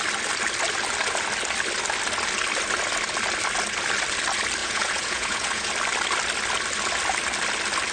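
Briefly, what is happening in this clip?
Shallow stream rushing and splashing over and around rocks, a steady, even hiss of flowing water with little low rumble.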